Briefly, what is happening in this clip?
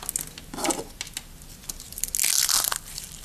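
Dry soap crunching and crackling as it is broken and crushed in the hands.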